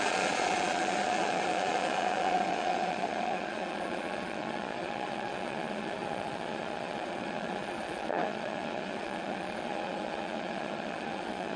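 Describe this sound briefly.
TimberKing 1220 bandsaw mill's engine running steadily.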